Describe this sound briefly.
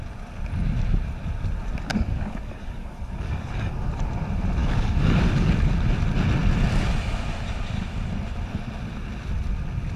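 Wind buffeting the handcam's microphone during a parachute descent under canopy.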